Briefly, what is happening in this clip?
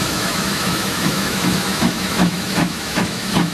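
Steady steam hiss.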